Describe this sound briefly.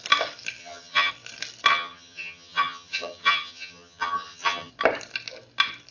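Wooden spatula stirring shallots, coconut pieces and cumin seeds frying in coconut oil in a metal pressure cooker: quick ringing taps and scrapes against the metal over a sizzle.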